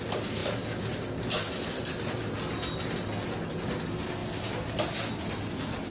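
Industrial machinery running steadily, a constant rumble and hum, with a few sharp metallic clicks and clanks.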